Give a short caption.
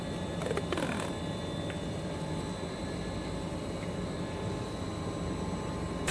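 Plastic filament wrapping machine and the workshop machinery around it running with a steady hum and several steady whining tones, broken by a few sharp clicks and knocks.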